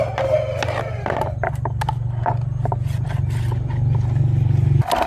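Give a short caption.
Hand tools scraping and scrubbing the plastic pulsator and tub ring of a washing machine: scattered sharp taps and clicks, with stretches of rough brushing strokes.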